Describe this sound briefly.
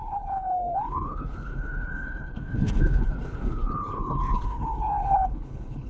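Emergency vehicle siren wailing in two slow rises and falls.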